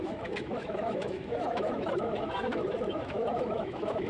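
Brick-laying at a masonry wall: a few sharp taps of a steel trowel on brick and mortar, over a low wavering sound that runs throughout.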